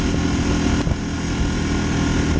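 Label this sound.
motorcycle engine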